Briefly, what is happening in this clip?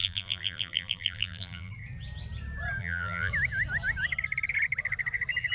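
White-rumped shama singing loudly and almost without pause: runs of rapid, evenly repeated trilling notes mixed with clear whistles and fast sweeping glides.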